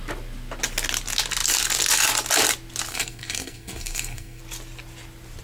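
Foil wrapper of a 2023 Panini Phoenix Football trading-card pack crinkling and tearing open for about two seconds, ending in one sharp rip.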